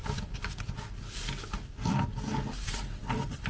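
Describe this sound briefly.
Origami paper being folded and creased by hand: faint rustling and crinkling with sharp creasing crackles at irregular moments, a few of them louder.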